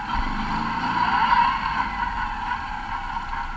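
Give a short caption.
Off-road racing buggy's engine idling with a steady whine.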